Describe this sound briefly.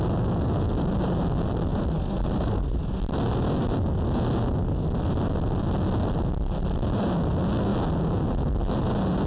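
Electric motors and propellers of a small radio-controlled aircraft heard through its onboard camera.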